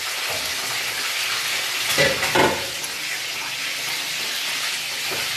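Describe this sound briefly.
Food frying in a pan on a gas cooker, a steady sizzle.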